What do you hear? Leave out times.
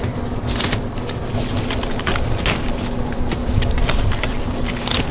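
Leaves and twigs rustling and crackling as koinar (Bauhinia) flowers are plucked by hand from the branches, with a few sharp snaps scattered through.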